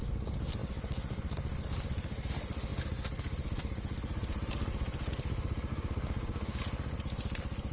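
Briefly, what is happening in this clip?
Trials motorcycle engine running at low revs with a few brief rises and falls in pitch as it creeps down a steep slope. Frequent small cracks and knocks from dry leaves, twigs and stones under the tyres run over it.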